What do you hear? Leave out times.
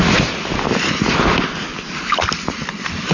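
Rustling of heavy winter clothing and handling noise as an ice angler hauls a small fish up through the ice hole.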